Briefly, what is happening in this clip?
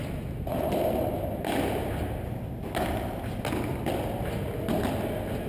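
Padel rally.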